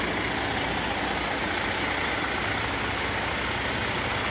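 Detroit Diesel Series 60 inline-six diesel in a 2005 Freightliner Columbia running at a steady idle.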